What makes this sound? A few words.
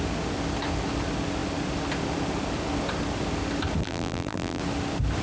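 kitten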